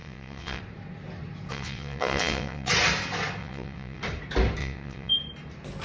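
Oven door and metal baking tray being handled: a few sharp knocks and clatters, the loudest about two seconds in and again near three seconds, then a dull thump past four and a half seconds, like an oven door shutting.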